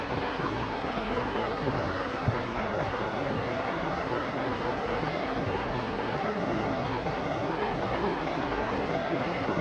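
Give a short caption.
River water rushing steadily past, an even hiss of flowing water.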